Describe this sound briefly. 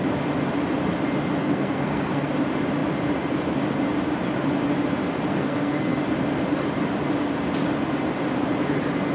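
Steady roar of glassblowing hot-shop equipment: the gas-fired glory holes and furnace burning, with their blowers and fans running.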